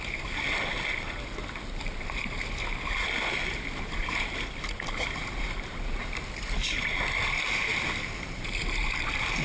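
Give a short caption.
Kayak paddle strokes in calm, shallow water.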